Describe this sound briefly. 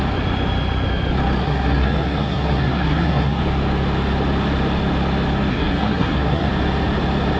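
Steady engine drone and road noise of a moving vehicle, heard from inside the cabin while it travels at an even speed.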